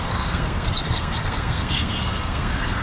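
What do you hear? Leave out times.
Birds calling.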